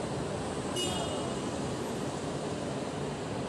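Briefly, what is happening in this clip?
Steady road traffic noise of a busy city street.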